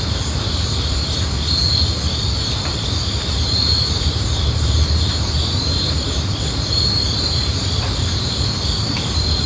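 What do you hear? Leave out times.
A steady insect chorus, a fast pulsing trill, over a low rumble.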